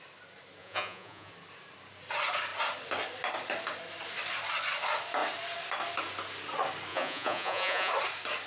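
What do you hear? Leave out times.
A perforated metal skimmer stirring and scraping thick spice masala in a metal kadai.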